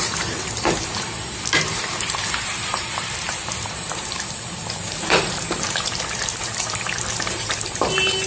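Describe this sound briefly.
Thin curry simmering in a wok with a faint steady bubbling hiss, while fried rohu fish pieces are added and stirred in, with about eight short knocks of the fish and spatula against the pan.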